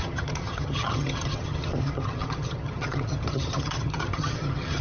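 Clear plastic planner cover being handled and slid onto a hardcover planner: faint plastic rustling with a few light clicks and taps, over a low steady hum.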